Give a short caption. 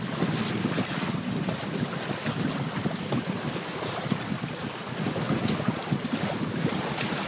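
Wind buffeting the microphone over the rush of water along the hulls of a catamaran under sail.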